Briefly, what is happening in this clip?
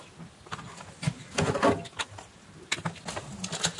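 Small clicks and taps of two rotary potentiometers, a thin wire and a pen-style soldering iron being handled while the wire is soldered to the pot terminals. The clicks are scattered.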